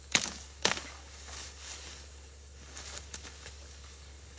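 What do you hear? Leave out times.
Carbon-steel chopper blade hacking through willow shoots.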